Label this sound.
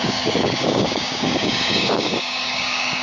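helicopter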